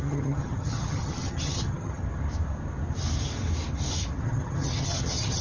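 Soft pastel stick rubbing across pastel paper: a few separate scratchy strokes, then quick short back-and-forth strokes near the end, over a low steady hum.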